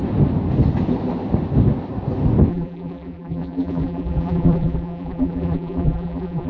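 Siemens EMU suburban local train running at speed, heard from an open coach doorway: a steady low rumble, with the wheels clattering irregularly over the rails. The sound dips briefly about halfway through.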